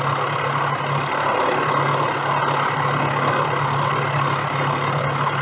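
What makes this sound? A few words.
aircraft engine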